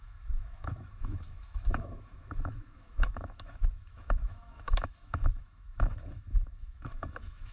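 Footsteps of a player moving quickly over tarmac, about two strides a second, each with a dull thump as the body-worn camera jolts.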